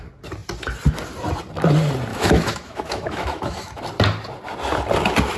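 Cardboard box being opened by hand: flaps pulled back and the box handled, with irregular knocks, scrapes and rustling.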